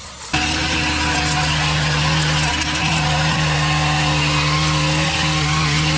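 Small gas engine of lawn equipment running steadily at high speed, coming in abruptly at full volume under half a second in. Near the end its pitch dips sharply and swings back up.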